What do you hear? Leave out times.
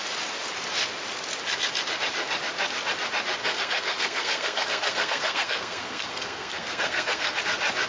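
Small handheld pruning saw blade cutting through a downed branch about 2.5 inches thick, in rapid back-and-forth strokes with a few brief pauses.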